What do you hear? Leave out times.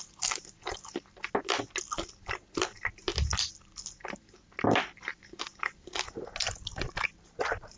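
Close-miked chewing and biting of chicken and potatoes: wet crunching mouth sounds with many short clicks.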